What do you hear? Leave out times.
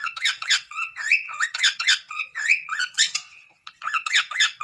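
Cockatiel chattering and chirping.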